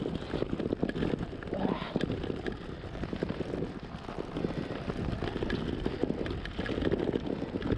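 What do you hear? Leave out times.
Road bike clattering over cobblestones: a dense, unbroken rattle of jolts from the bike and its handlebar fittings.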